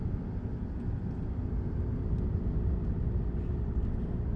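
Car engine and tyre-on-road rumble heard from inside the cabin while driving slowly uphill on a winding road: a steady, low drone.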